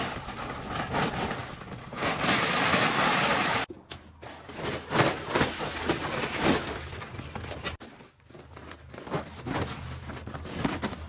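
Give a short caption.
Plastic tarpaulin rustling and crinkling as it is dragged, shaken out and pressed against a wall.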